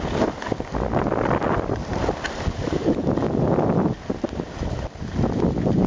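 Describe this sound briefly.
Wind buffeting the microphone in loud, uneven gusts while moving fast down a snowy ski slope.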